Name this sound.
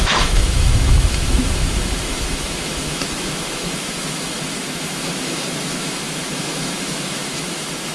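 key cutting machine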